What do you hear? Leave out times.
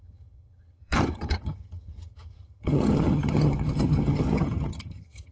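A single sharp knock.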